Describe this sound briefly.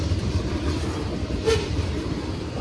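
Freight train tank cars rolling past close by: a steady rumble of steel wheels on the rails.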